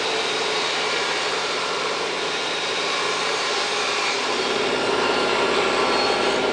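Table saw running steadily, its blade cutting a shallow groove along a strip of white oak molding to add a detail to the profile. The sound grows a little louder about four and a half seconds in.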